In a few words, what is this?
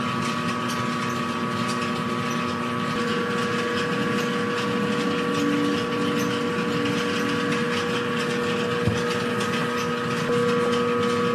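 kitchen machinery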